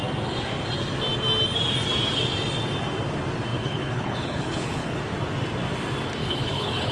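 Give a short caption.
Steady street traffic noise, a continuous rumble of passing vehicles, with faint high tones now and then.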